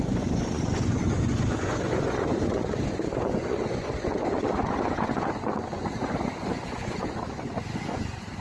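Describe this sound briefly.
Motorcycle engine running on the move, with wind rushing over the microphone.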